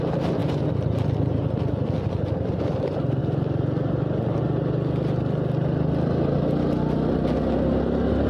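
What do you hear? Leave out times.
Motorcycle engine running steadily under way, with a steady rush of air and road noise.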